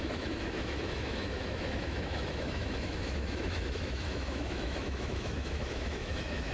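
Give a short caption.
Freight cars of a long train rolling past close by: a steady rumble and rattle of steel wheels on the rails, heaviest in the low end, with no break in it.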